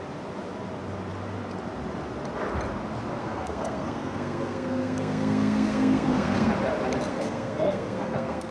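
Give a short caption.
Steady rushing background noise with indistinct voices talking.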